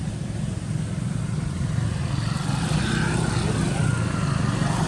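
A steady, low engine rumble, like a motor vehicle running.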